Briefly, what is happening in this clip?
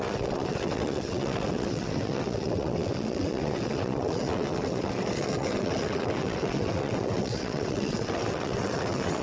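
Jet aircraft engines running, a steady rushing noise with no changes in pitch.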